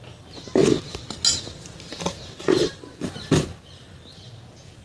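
Four sharp knocks and clinks of a plastic container being handled, spaced unevenly over the first three and a half seconds, with a couple of fainter taps between them.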